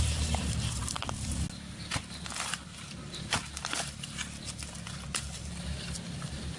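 A few sharp, irregularly spaced knocks of a hand tool striking and digging into grassy soil, the loudest about a second in, against near silence.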